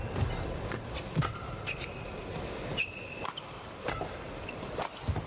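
Badminton rally: sharp racket strikes on the shuttlecock and footfalls, with short high squeaks of court shoes on the mat.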